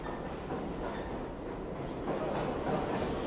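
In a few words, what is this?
subway train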